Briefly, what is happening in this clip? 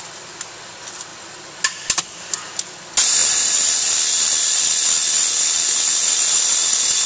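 Pneumatic air tool on a long extension and 12 mm socket, hissing in three long runs that start and stop sharply as it spins out the bolts of a Hyundai 2.7L V6's timing-belt tensioner.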